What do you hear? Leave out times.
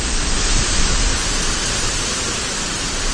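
Rain falling on forest foliage: a steady, even hiss.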